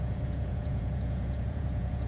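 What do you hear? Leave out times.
Volvo VNL780 semi truck's diesel engine running steadily at low revs, heard from the cab as the truck moves slowly across a lot.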